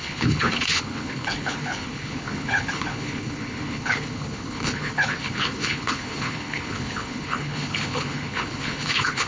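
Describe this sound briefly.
A Welsh corgi and a black cat play-fighting on a hard floor.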